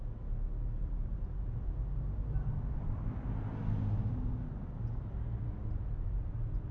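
Car driving at low speed: a steady low rumble of engine and road noise, with a rushing swell about three to four seconds in.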